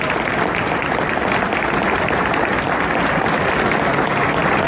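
Audience applauding steadily in a ballroom, with many hands clapping at once.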